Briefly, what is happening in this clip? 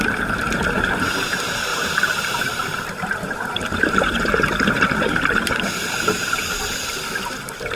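Scuba diver breathing through a regulator underwater.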